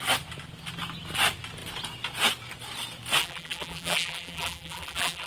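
Manual pole saw cutting a tree branch overhead: a rasping saw stroke about once a second.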